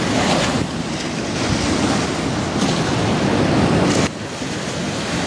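Seawater washing and surging against shoreline rocks, with wind noise on the microphone; the wash swells and falls back twice.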